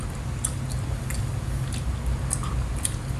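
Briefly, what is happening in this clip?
A person chewing raw seafood, with many small wet clicks and smacks scattered throughout, over a steady low hum.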